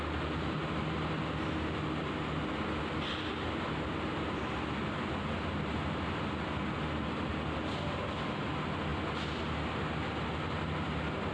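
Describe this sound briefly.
Steady drone of workshop machinery running, a low hum under an even noise, with a few faint clicks.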